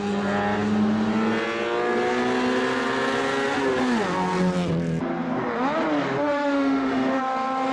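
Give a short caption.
Fiat 127 race cars' small four-cylinder engines revving hard uphill: the pitch climbs through each gear, drops at every shift or lift, and climbs again. Several separate runs follow each other with sudden changes between them.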